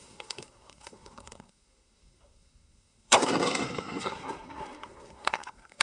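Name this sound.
rifle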